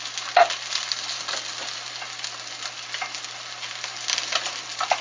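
Fingers pressing and patting wet shredded raw potato onto a salmon fillet: a faint, soft crackling and squishing, with one sharp click about half a second in.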